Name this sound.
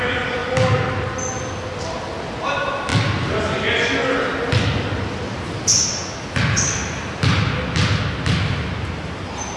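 basketball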